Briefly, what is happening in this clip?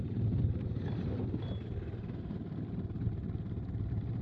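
Small Mercury outboard motor running at a steady low drone.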